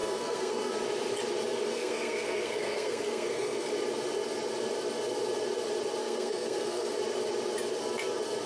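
A steady hum, with faint rubbing and a few light ticks as a fine-tip marker is drawn along a combination square across a small piece of sheet metal.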